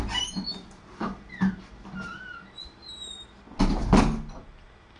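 Several knocks and bumps with a few short high squeaks between them; the loudest knocks come about four seconds in.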